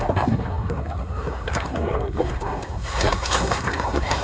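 Water splashing at the side of a small boat as a hooked fish is scooped out of the sea with a landing net, the splashes coming in the last second or so, over a steady low rumble.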